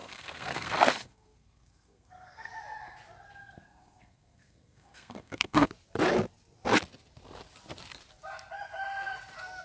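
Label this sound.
rooster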